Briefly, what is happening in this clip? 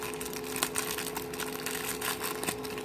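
A cereal-box toy's wrapper crinkling and crackling as hands work at it, with a string of sharp snaps, the packet resisting being opened. A steady low hum sounds underneath.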